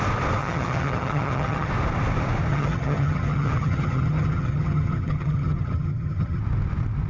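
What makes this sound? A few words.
wind noise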